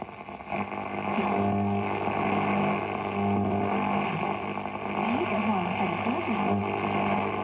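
Sharp GF-828ST boombox on the AM band: a loud, steady hiss of static with a low hum through the speaker, getting louder about half a second in. A few brief gliding whistles come through in the middle.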